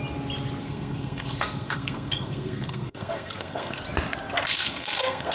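Metal ladle clinking a couple of times against a steel pot, then soup splashing as it is poured into a ceramic bowl near the end, over a faint steady tone that stops about halfway.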